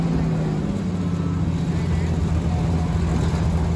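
Steady low drone of a vehicle's engine and road noise, heard from a vehicle moving through city traffic.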